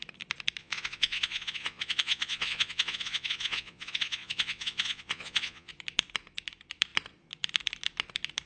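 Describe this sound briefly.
Steady, fast typing on a TechBear TB80 custom mechanical keyboard built with no foam, pads under the switches and a silicone case: a continuous clatter of key clicks.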